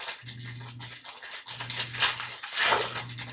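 Trading cards rustling and sliding against each other as hands handle and sort them. It is a dense, crackly rustle that swells, loudest about two and a half seconds in.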